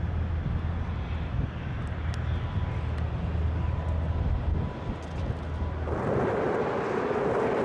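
A steady low engine drone. About six seconds in it gives way to a louder, rushing noise.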